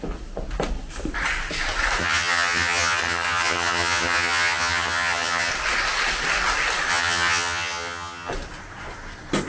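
Concert-hall audience applauding a performer's entrance, heard from backstage through the open stage door. The applause builds about a second in and dies away near the end, where a door closes with a sharp click.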